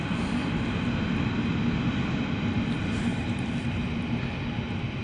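A steady mechanical drone, even in level throughout, with a low hum under it.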